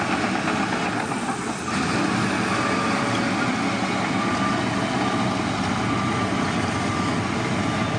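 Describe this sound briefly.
Shantui DH17C2 crawler bulldozer's diesel engine running steadily under load as it pushes and spreads dirt.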